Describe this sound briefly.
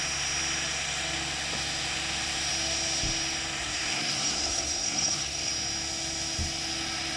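Align T-Rex 500 electric RC helicopter hovering low: a steady high whine from its motor and gears over the rushing swish of the spinning rotor blades.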